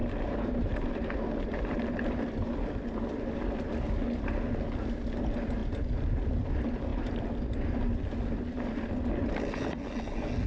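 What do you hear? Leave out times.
Wind rushing over a helmet- or bike-mounted action camera's microphone while a mountain bike rolls over a dry, dusty trail, with a steady hum.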